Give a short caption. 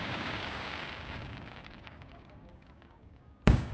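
Aerial firework shells bursting.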